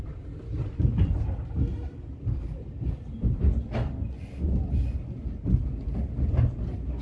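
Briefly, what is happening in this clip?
Heritage railway carriage running along the line, heard from inside the compartment: a steady low rumble of wheels on rails with irregular knocks and clunks from the track and coach body.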